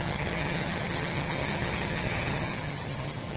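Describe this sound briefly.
Steady rushing of water over the cascades of Todoroki Falls, a dense hiss with no pitch.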